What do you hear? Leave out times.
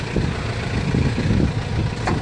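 Kubota M7040 tractor's diesel engine idling steadily.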